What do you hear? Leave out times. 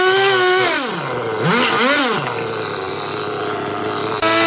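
Husqvarna two-stroke chainsaw cutting through a log, its engine held high with a wavering pitch under load.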